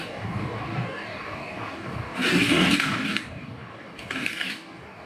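Plastic cups knocking and scraping against the inside of a large clear plastic jar as they are lowered into it: a loud rustling scrape about two seconds in lasting about a second, then a shorter one a second later, over a steady low background noise.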